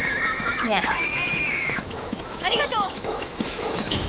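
A whinny-like animal cry from the film soundtrack, held at a steady pitch for about a second, followed by a shorter call near three seconds in.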